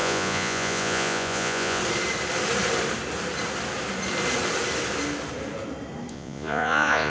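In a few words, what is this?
bingo cage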